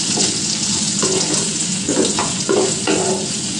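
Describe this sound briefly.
Sliced onions, green chillies and dried red chillies sizzling in hot oil in a non-stick pan, with a steady hiss. A wooden spatula stirring them makes short, irregular scrapes and taps against the pan.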